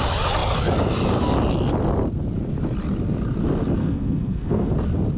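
Traxxas Maxx V2 electric RC monster truck driving, its motor and drivetrain running with a loud, dense, noisy rush; the hiss above it thins out about one and a half seconds in.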